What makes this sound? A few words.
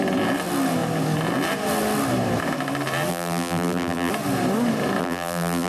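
sidecar engine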